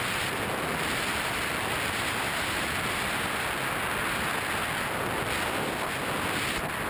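Airflow rushing over the microphone of a GoPro mounted on a Bixler foam RC plane in low, fast flight: a loud, steady rushing noise.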